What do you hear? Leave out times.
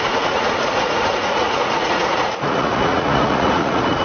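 Container ship engine room machinery running: loud, steady, dense mechanical noise with a faint high steady whine.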